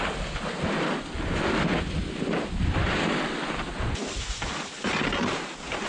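Skis scraping and sliding through snow in repeated turns on a steep slope, a swish of sliding snow with each turn every second or so, the loudest about five seconds in. Wind noise on the microphone comes and goes underneath.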